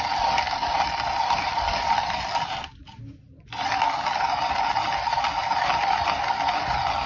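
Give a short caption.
Comandante C40 Mk4 hand coffee grinder, its Nitro Blade steel conical burrs grinding coffee beans at a fine setting as the handle is cranked.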